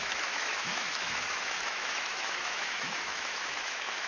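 Large audience applauding in a big hall: a dense, steady wash of clapping from thousands of hands.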